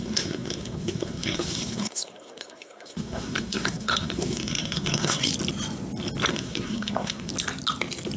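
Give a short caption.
Close-miked chewing of rosé tteokbokki, chewy rice cakes and fish cakes in a thick creamy sauce, with wet, sticky mouth clicks and smacks.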